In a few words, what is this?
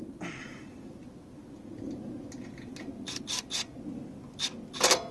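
cordless driver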